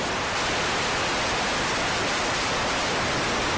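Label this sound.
drone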